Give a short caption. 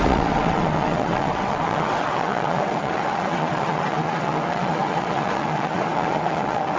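Steady road noise of a car driving at highway speed, heard from inside the cabin: tyre and wind noise.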